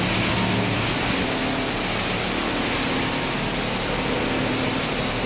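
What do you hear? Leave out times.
Steady noise of a plastic washing line at work: water pouring and splashing into the washing troughs over the running machinery's low hum.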